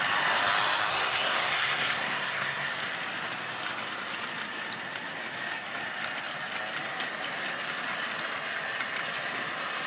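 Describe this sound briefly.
Model railway train of goods wagons running on the layout's track.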